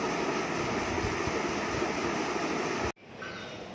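Steady background noise, like a fan or room hum, that cuts off suddenly about three seconds in, followed by fainter ambient noise.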